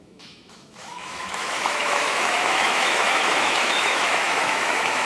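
Audience applauding, starting about a second in after a brief hush, then building and holding steady.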